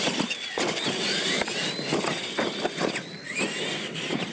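Two electric R/C monster trucks launching off the start line and racing on dirt. Their motors and gears make a high whine that rises and falls as they speed up and ease off, with tyre noise and short knocks.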